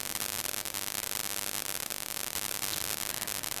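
Steady static hiss of the recording's background noise during a pause in a man's speech, with a word beginning right at the end.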